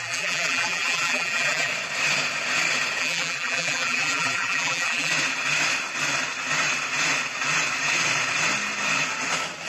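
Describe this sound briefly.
BMX bicycle's rear tyre spinning on a roller trainer as it is pedalled: a steady whirring.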